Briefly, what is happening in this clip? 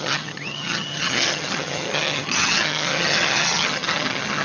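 Several off-road racing motorcycles running at once on a sand course, their engines revving up and down and overlapping.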